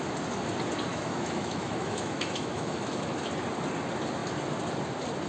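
Heavy rain falling steadily: a constant, even rushing hiss.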